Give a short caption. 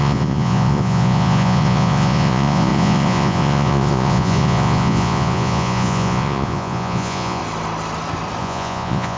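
Liebherr 538 wheel loader's diesel engine running.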